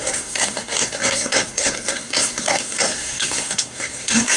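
Hex-bit screwdriver unscrewing a bolt deep inside a chainsaw's housing: a run of small, irregular metallic clicks and scrapes, with a couple of louder clicks near the end.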